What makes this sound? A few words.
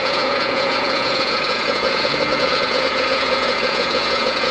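motorcycle engines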